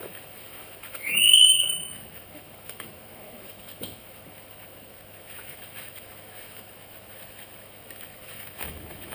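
Pug cross puppy giving one short, high-pitched rising yelp about a second in, among faint taps and scuffles of puppies playing.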